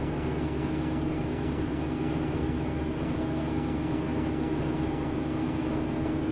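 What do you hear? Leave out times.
Cabin noise inside a Scania K280UB city bus under way: its engine and drivetrain give a steady drone with a constant whine, holding an even pitch with no gear changes.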